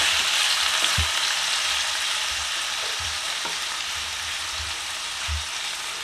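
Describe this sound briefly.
Marinated chicken sizzling as it goes into hot mustard oil in a kadai.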